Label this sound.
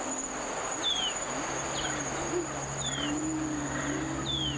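boat engine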